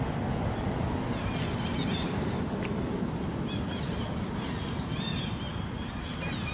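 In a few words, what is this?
outdoor ambience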